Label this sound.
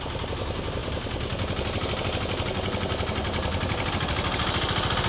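vehicle engine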